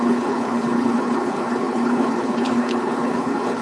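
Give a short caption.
Steady machine hum in the workshop, holding one even pitch throughout, with a couple of faint clicks from the parts of an opened refrigerator compressor being handled and pulled apart.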